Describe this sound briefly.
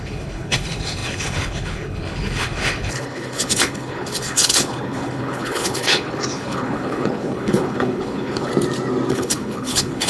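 Kitchen knife cutting through watermelon and knocking on a wooden chopping board.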